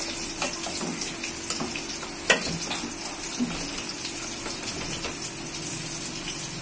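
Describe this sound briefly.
Pot of coconut fish curry simmering on the stove: a steady hiss, with a few faint clicks of a steel ladle against the pot.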